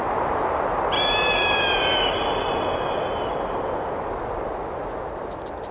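Steady rushing, wind-like outdoor ambience. A single long bird call, falling slightly in pitch, comes about a second in, and four quick high clicks like insect chirps follow near the end.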